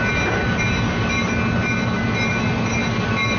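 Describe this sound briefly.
Diesel locomotive running as it moves slowly along the track.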